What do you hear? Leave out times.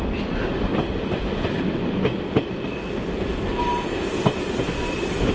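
Train wheels squealing against the rail on a curve, heard from an open coach window.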